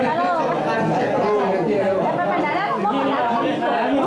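Many people talking at once in a crowded room: continuous overlapping chatter with no break.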